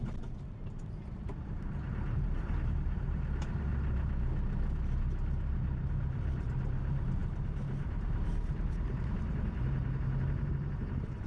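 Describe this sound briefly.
Engine drone and road noise inside a moving vehicle's cabin, steady and low-pitched.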